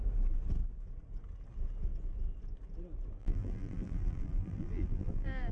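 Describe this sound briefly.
Wind buffeting the microphone.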